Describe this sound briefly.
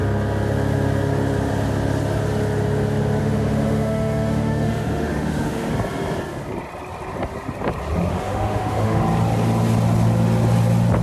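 135 hp two-stroke V6 Mercury outboard opened to full throttle from near standstill.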